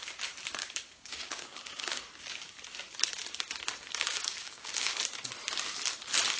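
Clear plastic sleeve crinkling and rustling as a fishing rod is slid out of it and unwrapped: irregular faint crackles, louder near the end.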